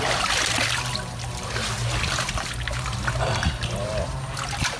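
Muddy water splashing and trickling as handfuls of mud are scooped from the pool and rubbed onto an elephant's skin, with a few short splashes.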